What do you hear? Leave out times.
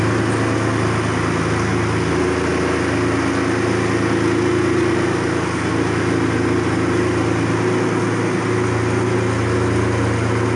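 A few faint clicks.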